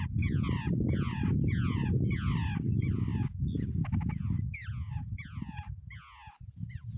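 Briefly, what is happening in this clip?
Babblers calling.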